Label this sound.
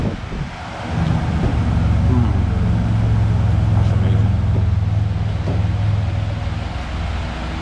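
road traffic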